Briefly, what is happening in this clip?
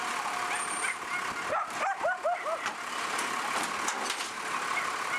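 Automated side-loader garbage truck running close by, its hydraulics working as the arm grabs and lifts a wheelie bin.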